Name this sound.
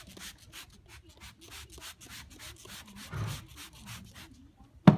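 spray bottle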